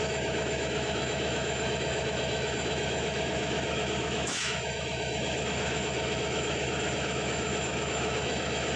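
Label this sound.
diesel locomotive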